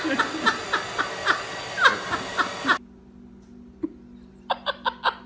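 A young woman laughing hysterically in rapid, high-pitched squeals, several a second, each dropping in pitch, cut off suddenly about three seconds in. Near the end comes a quick run of short, high chirps.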